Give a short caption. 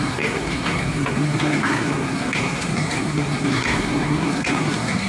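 BTB-300A automatic cellophane overwrapping machine running.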